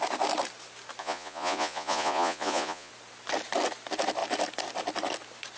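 A cat's claws scratching and scrabbling on tree bark in quick irregular flurries, with two short lulls between them.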